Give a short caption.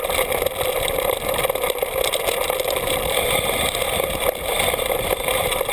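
Loud, steady riding noise of a downhill mountain bike rolling over a dirt and gravel trail: tyre roar and rattling of the bike, picked up by a camera mounted on the handlebars.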